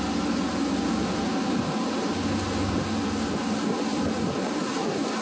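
Boat engine running steadily, a constant drone.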